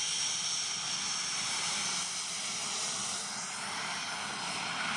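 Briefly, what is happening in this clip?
Panavia Tornado's twin RB199 turbofans running at taxi power: a steady high whine over a rushing roar.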